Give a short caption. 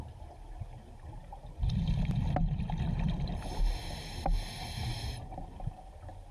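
A scuba diver breathing on a regulator underwater.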